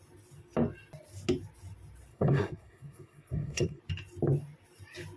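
Wooden rolling pin rolling out a stiff dough on a wooden board, with a short wooden knock at about five of the strokes, irregularly spaced.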